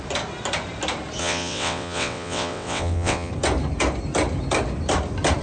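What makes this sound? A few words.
ride lift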